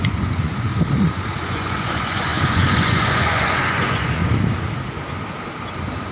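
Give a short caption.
A pickup truck driving past on the bridge.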